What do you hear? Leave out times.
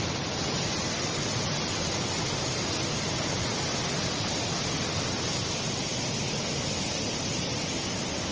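Mountain stream rushing and cascading over boulders: a loud, steady rush of white water.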